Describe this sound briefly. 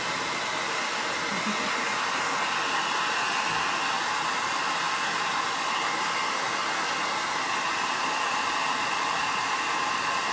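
Handheld hair dryer blowing steadily, a rushing air noise with a faint whine, drying wet antiquing glaze on a painted ceramic.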